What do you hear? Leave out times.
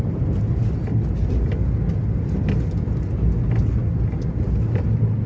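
Ford F-350 pickup truck driving slowly over a rough dirt track, heard from inside the cab: a steady low engine hum with many scattered knocks and rattles from the bumpy ground.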